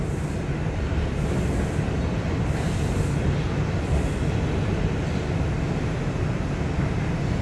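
A New York City Subway R142 car running at speed, heard from inside: a steady rumble of wheels and running gear on the rails, with a few faint hissing swells in the first half.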